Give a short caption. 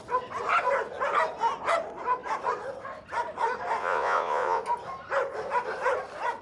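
Puppies and young dogs yipping and barking, many short high calls overlapping without a break.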